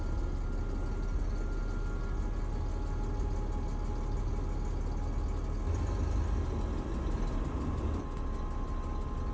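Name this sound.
truck engine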